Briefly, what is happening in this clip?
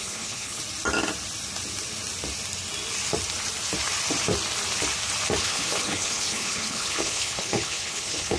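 Chopped cabbage, carrot and beans with soaked moong dal sizzling in oil in a metal kadai while being stirred.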